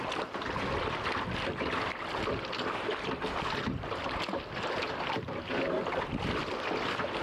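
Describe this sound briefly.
Wind buffeting the microphone, mixed with choppy lake water splashing against a kayak's hull.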